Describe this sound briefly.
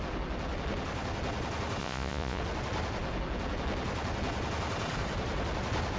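Many video soundtracks playing at once, piled into one loud, dense, even wall of noise in which no single sound stands out.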